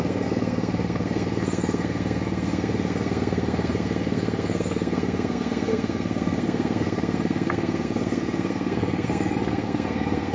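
A small engine running steadily at a constant speed, its even drone unchanged throughout.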